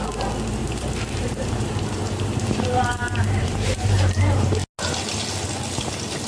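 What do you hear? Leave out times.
Banana blossom fritter batter sizzling in hot oil in a pan.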